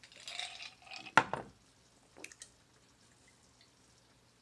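Drinking from a glass: a wet gulping, sloshing noise in the first second, then a single sharp clink of glass on a hard surface about one and a half seconds in, and a few faint clicks after.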